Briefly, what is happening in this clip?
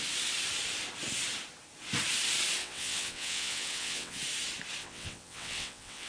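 Drywall being sanded by hand, the abrasive rubbing across the wall in repeated strokes with short pauses between them. There are a few light knocks along the way.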